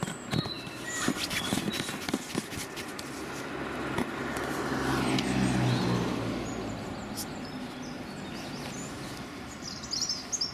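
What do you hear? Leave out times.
Outdoor roadside ambience.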